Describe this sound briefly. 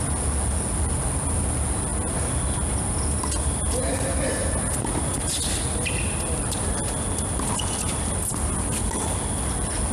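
Tennis rally.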